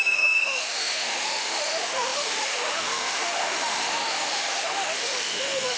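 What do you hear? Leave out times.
Castillo fireworks burning.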